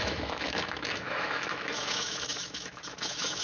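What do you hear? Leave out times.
Dry rice grains poured from a plastic bag through a funnel into a small fabric bag, a steady hiss of running grains while filling a rice-bag seam press. It comes in three long pours broken by brief pauses.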